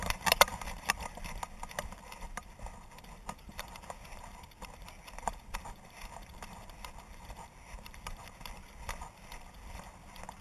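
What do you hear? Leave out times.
Handling noise from a camera strapped to a hunting dog's harness: rustling and irregular clicks and knocks as the dog and harness move, over a steady low rumble of wind on the microphone.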